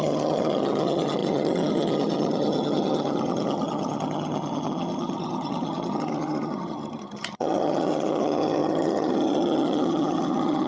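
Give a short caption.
Motor and gear whine of a scale RC rock crawler truck, rising and falling in pitch with the throttle as it crawls over rocks.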